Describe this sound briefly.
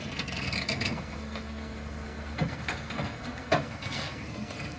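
Sampo FR68 forwarder's diesel engine running steadily at idle.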